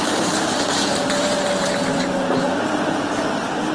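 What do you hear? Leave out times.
Hydraulic demolition crusher on a Komatsu excavator biting into a concrete wall: concrete cracking and rubble crumbling.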